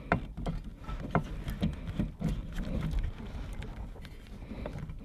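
Scattered light clicks and knocks as a brake master cylinder, with its fluid reservoir attached, is worked back by hand off the brake booster.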